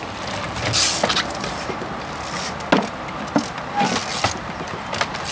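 Trials bike hopping and landing on wooden pallet obstacles: a series of sharp knocks and clatters of tyres and frame striking the wood, the loudest about three seconds in.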